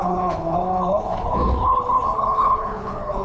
Spanish Synagogue, jeruzalemska street
Cantor of the Brno Jewish community Arnošt Neufeld sings service in the Spanish Synagogue in Prague